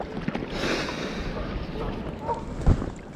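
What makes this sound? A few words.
wind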